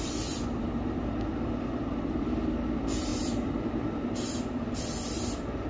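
Aerosol spray can sprayed in four short hissing bursts, each about half a second long: the first at the start, then three close together from about two and a half seconds in. A steady low hum runs underneath.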